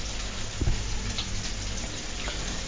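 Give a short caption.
Shrimp, chicken and shiitake mushrooms sizzling in oil in a nonstick wok: a steady, rain-like crackling hiss.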